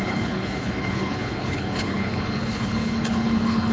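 Steady low rumbling hum with faint steady high tones held through it, like machinery or ventilation, and a couple of faint clicks about two seconds in.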